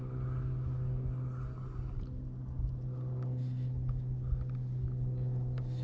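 An engine idling with a steady low hum. Light clicks and knocks come in from about the middle.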